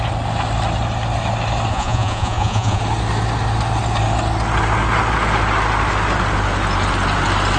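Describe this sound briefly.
Heavy diesel earthmoving machinery, a bulldozer and dump truck, running steadily.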